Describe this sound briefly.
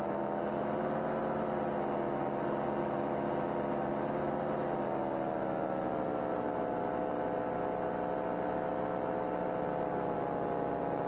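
Paramotor engine and propeller of a powered paraglider running steadily in flight.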